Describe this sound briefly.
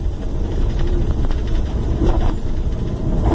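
A long-distance coach's diesel engine running steadily, a continuous low rumble with a faint tone above it and scattered light rattles.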